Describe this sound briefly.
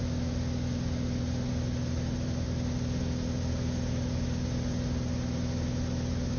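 Piston engine and propeller of a light single-engine plane running at a steady cruise drone, heard inside the cabin, with a constant low hum and a steady tone that never change.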